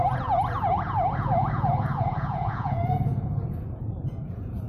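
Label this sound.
siren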